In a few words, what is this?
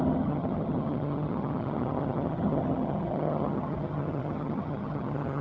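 jet airliner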